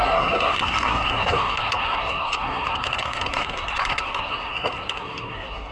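Aftermath of a truck slamming into a car, heard from inside a following car: sharp clacks and knocks of flying debris scattered over several seconds, over the steady road noise of driving at highway speed.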